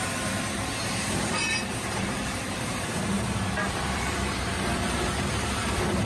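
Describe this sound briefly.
Oxy-fuel cutting torch hissing steadily as it cuts through a metal cylinder, with a few sharp clicks along the way.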